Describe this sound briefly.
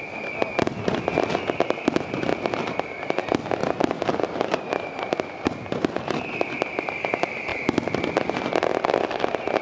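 Fireworks finale: aerial shells bursting and crackling in a dense, unbroken barrage, bang after bang, over a steady high wavering whine.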